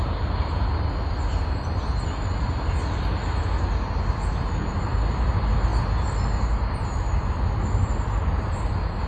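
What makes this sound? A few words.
wind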